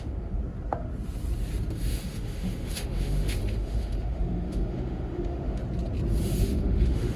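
Low, steady rumble of a car driving slowly, heard from inside the cabin, with a few faint clicks and rustles.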